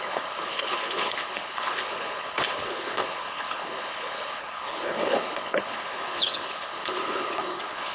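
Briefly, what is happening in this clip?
Gloved hands working among dry sticks and moss: scattered crackles and snaps of dry twigs with soft rustling.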